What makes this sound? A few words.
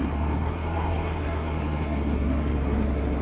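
ATV engine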